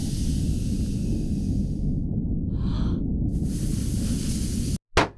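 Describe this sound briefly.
Rush of wind over a steady low rumble.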